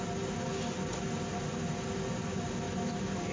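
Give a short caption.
A steady mechanical hum, with a few sharp plastic clicks and knocks as the washing machine's top panel is handled.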